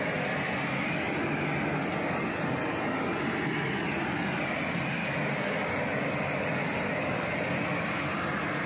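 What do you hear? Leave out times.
Garden flame-thrower torch burning at full flame.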